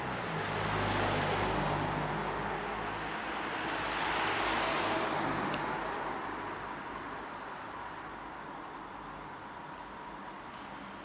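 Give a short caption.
Road traffic at a junction.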